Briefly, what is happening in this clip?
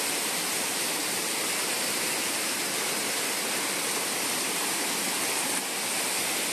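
Rushing water of a rocky mountain stream's whitewater rapids, loud and steady.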